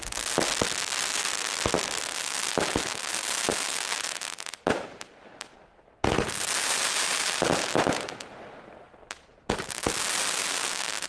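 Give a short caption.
Weco Daredevil consumer firework battery firing: a dense rush of hissing shots with many sharp bangs in quick succession, broken by a few short pauses.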